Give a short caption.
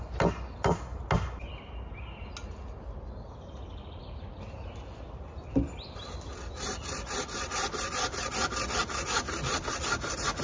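About five sharp knocks on wood in quick succession.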